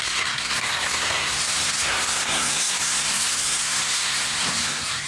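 Fireworks on a torito, a bull-shaped firework frame, burning and spraying sparks: a loud, dense, steady hiss with fine crackle in it.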